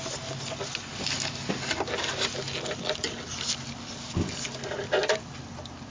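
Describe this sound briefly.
Scattered light plastic clicks and knocks of a headlight bulb's wiring connector and its wiring being handled and pushed on.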